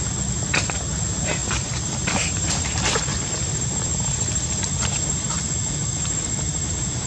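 Outdoor ambience: a steady high thin whine with a low hum beneath, scattered small clicks and rustles throughout, and a brief wavering chirp near the end.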